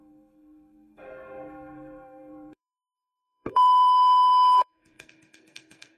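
Deep bell-like chimes ring, struck again just over a second in, and stop abruptly. After a second of silence comes a loud, steady TV test-pattern beep over static, lasting about a second and cutting off sharply, then a few faint clicks.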